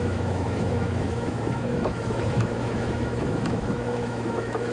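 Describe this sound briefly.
Honda 250 outboard motor running steadily with the boat under way, mixed with a rush of wind and water.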